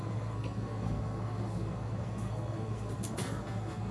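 A steady low machine hum with a faint hiss above it, and a few faint clicks a little after three seconds in.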